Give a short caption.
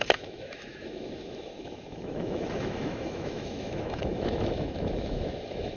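Ski or board edges scraping and hissing across snow on a fast descent, swelling and fading with each turn, mixed with wind rushing over a helmet camera's microphone.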